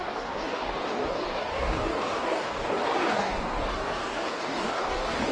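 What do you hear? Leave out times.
Shallow stream flowing steadily over rocks in a riffle, with a continuous rushing and burbling of water.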